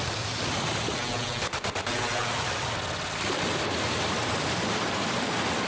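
5axismaker 5-axis CNC mill's spindle cutting foam: a steady rushing hiss with no clear tone. A few sharp clicks come about one and a half seconds in, and the hiss turns brighter and a little louder about three and a half seconds in.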